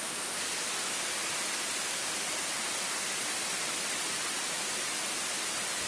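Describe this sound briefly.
Water spilling over a broad river weir: a steady, hissing rush that does not change.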